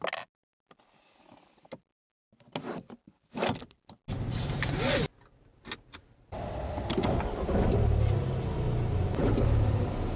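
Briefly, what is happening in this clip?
A few sharp clicks and knocks from the car's interior controls being handled.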